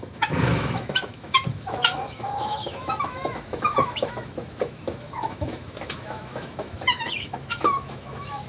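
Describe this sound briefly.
A flock of farmyard fowl, with helmeted guinea fowl feeding on the ground, giving short clucking calls scattered throughout.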